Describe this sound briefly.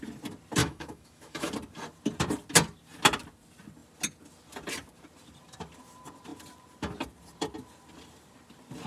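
Irregular knocks, clicks and rattles of a new window regulator and its electric motor being handled and lined up inside a Mitsubishi Montero's metal door shell. The motor itself is not running.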